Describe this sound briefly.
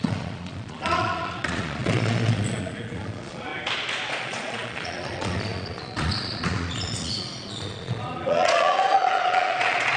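Live men's basketball game in a gym: the ball bouncing on the hardwood court amid players' shouts and calls, echoing in the hall.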